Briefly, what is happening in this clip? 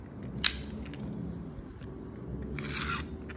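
Die-cast 1:38 Kinsmart Chevrolet Camaro pullback police car being handled.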